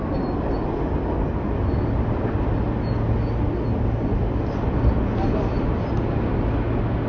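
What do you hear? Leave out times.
New York City Subway F train pulling into the station and rolling past close by: a steady, loud rumble of steel wheels on rail and running gear.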